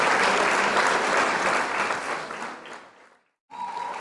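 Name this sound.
applause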